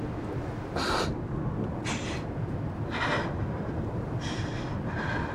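A person breathing in short, noisy breaths, about six of them, the loudest about a second in, over a faint low background hum.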